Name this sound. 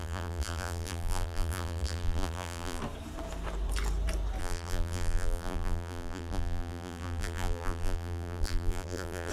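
chewing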